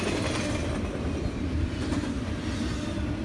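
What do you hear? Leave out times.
Intermodal freight train of trailers and containers on flatcars rolling past at close range: a steady rumble and clatter of steel wheels on the rails.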